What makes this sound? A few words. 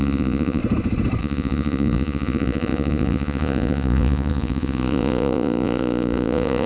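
motorcycle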